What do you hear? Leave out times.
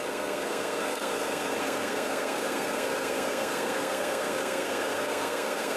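Diesel fuel-injection test stand (engine simulator) running steadily, a mechanical hum with a whine.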